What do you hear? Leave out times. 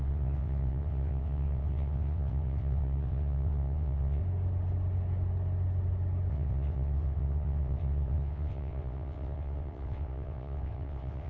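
Volvo B8RLE city bus heard from inside the cabin, its Volvo D8K six-cylinder diesel running steadily under load with a strong low drone.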